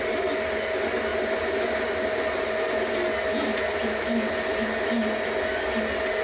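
FDM 3D printer at work: its stepper motors whine in several steady tones, with short notes that change pitch every so often as the print head moves, over a constant fan-like hiss.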